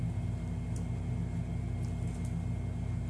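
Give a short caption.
Eating sounds of shrimp being peeled and eaten by hand: scattered soft clicks.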